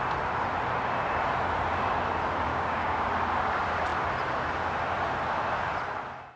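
Steady airport background noise, an even hiss with a low hum underneath, fading out near the end.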